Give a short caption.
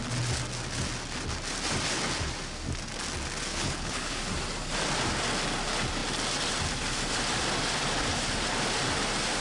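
Hurricane rain and gusting wind heard from inside a vehicle: a loud, dense rush of rain on the windshield and body, swelling and easing with the gusts.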